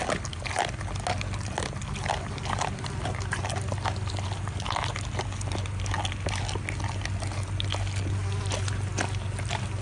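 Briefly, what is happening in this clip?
Boxer-mix dogs chewing raw salmon heads: irregular wet crunching with sharp cracks of fish bone and cartilage.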